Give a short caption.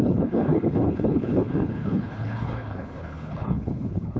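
Off-road vehicle engine running, with wind buffeting the microphone.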